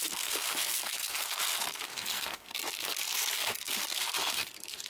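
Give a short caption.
Foil wrappers of Bowman baseball card packs crinkling and the box's wrapping tearing as a card box is opened and the packs are pulled out and stacked, in irregular rustling spurts.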